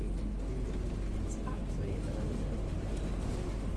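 Steady low rumble inside a moving bus: engine and road noise carried through the cabin.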